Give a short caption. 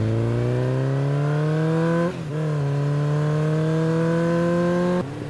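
Motorcycle engine pulling up through the gears.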